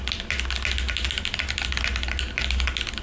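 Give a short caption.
Typing on a Think6.5 V2 mechanical keyboard with Cherry-top H1 switches on an FR4 plate.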